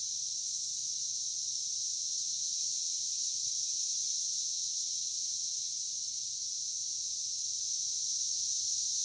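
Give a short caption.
Brood X periodical cicadas, males chorusing their mating call from the trees: a dense, steady, high-pitched buzzing drone with no breaks.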